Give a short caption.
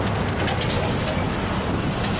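Road traffic driving over a railroad crossing: a tractor-trailer and cars pass close by with engine and tyre noise.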